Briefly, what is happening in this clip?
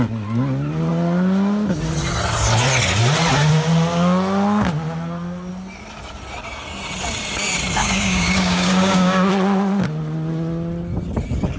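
Škoda Fabia R5 rally car's 1.6-litre turbocharged four-cylinder engine driven hard, its pitch climbing through the gears and dropping at each shift. The sound comes in several separate passes, each cut off suddenly as the next begins.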